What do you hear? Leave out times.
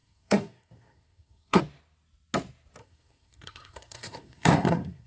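A blade chopping with sharp single strikes at irregular intervals, about a dozen in all.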